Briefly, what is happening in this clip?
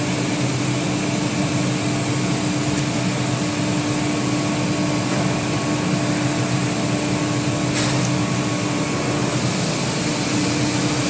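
Automatic edge banding machine running with a steady mechanical hum.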